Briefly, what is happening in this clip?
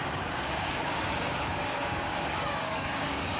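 Small car engines running as a line of classic SEAT 600 cars rolls slowly past, under a crowd's talk.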